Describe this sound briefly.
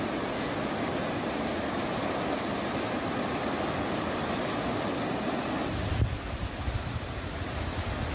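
Muddy river in flood rushing steadily.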